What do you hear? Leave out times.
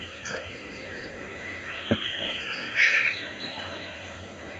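Crows cawing.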